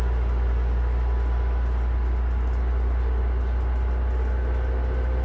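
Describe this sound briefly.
Cabin sound of a 2007 New Flyer D40LF diesel transit bus under way.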